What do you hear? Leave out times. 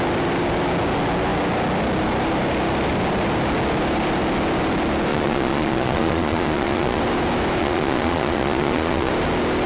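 Racing go-kart engine running hard, its pitch slowly rising and falling as the kart accelerates and slows through the corners. The recording is so loud that it is distorted.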